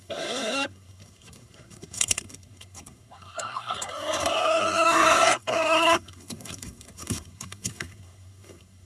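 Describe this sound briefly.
Chickens calling at close range.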